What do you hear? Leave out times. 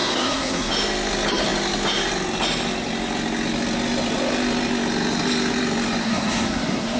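Two-stroke chainsaw idling.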